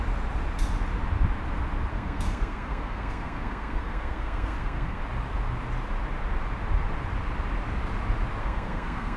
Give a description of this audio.
Recorded with a stereo pair of DPA 4060s and a Marantz PMD661.